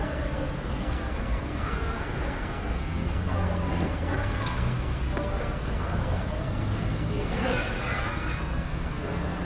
soundmap nrw: social ambiences/ listen to the people - in & outdoor nearfield recordings
Cologne, Germany